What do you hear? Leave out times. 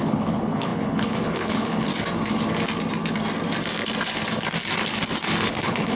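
Plastic ziplock bag crinkling and rustling in uneven bouts as a feather-fletched arrow is pushed in and ruffled around in waterproofing powder inside it.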